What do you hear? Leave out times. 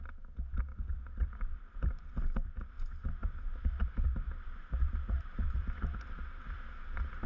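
Downhill mountain bike running fast over a rough dirt trail, heard from a helmet camera. Heavy wind rumble on the microphone mixes with a constant rattle and knocking from the bike over the bumps.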